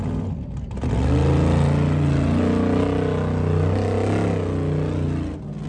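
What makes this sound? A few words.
race car engine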